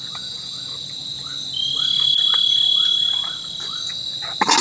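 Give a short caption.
Forest insects singing in a steady, high-pitched chorus.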